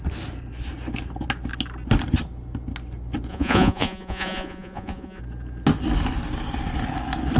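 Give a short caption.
A cardboard shipping box being cut open along its top seam with a box cutter and turned in the hands: scraping and rustling, with a few sharp knocks as the box is handled.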